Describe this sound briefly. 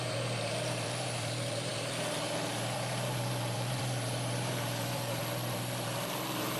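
International 1066 tractor's six-cylinder diesel running steadily as it sits hooked to the pulling sled.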